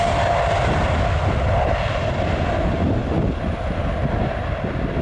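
Boeing 777-300ER's GE90 turbofans at takeoff thrust during the takeoff roll, a dense jet rumble with a faint steady whine, fading gradually as the airliner moves away down the runway.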